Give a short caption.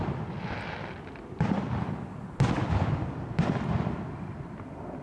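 Aerial firework shells bursting.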